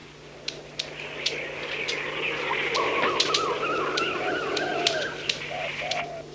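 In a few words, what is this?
bird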